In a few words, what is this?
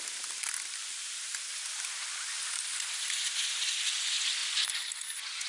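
rustling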